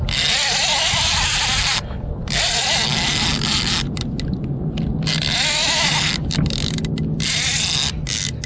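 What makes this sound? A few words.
fishing reel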